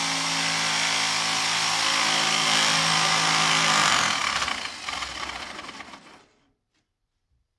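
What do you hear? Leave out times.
Electric jigsaw cutting through a cured fibreglass skateboard blank, its motor running with a steady high whine and the blade chattering through the glass-fibre layup.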